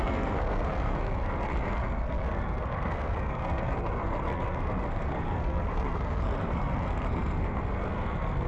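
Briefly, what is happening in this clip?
Freight cars of a long mixed freight train (tank cars, covered hoppers, boxcars) rolling past close by: a steady, loud rumble of steel wheels on the rails.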